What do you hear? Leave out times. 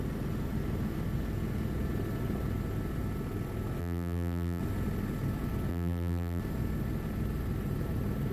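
Helicopter in flight: a steady, loud rotor and engine drone, with faint steady whines above it that do not change.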